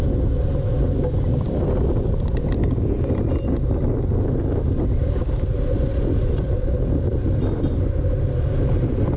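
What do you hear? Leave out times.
Wind buffeting the microphone of a camera carried on a moving bicycle: a loud, steady, low rumble.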